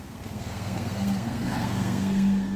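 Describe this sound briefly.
A motor vehicle's engine passing slowly close by.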